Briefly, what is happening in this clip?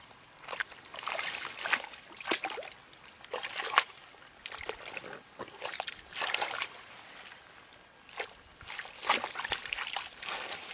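Hands groping and scooping in shallow muddy water among tangled plant stems.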